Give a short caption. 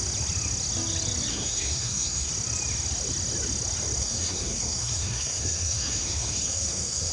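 Late-summer woodland chorus: a steady high-pitched insect trill from crickets or katydids, with short bird calls and chirps scattered through it, over a low rumble.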